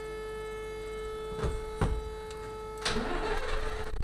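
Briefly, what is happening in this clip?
A siren holds one steady tone throughout.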